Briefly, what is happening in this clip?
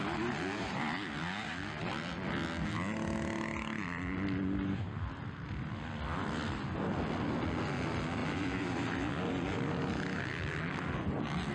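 Motocross bike engines racing, revving up and down in overlapping rises and falls as the bikes take jumps and corners.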